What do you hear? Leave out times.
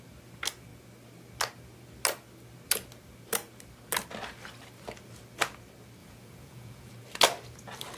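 Glossy clear slime tinted purple with mixed-in eyeshadow being pressed and squeezed by hand, trapped air popping out in sharp clicks.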